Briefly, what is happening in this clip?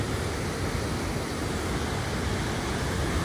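Water rushing through the sluice gates of a river barrage, a steady churning rush that grows gradually louder.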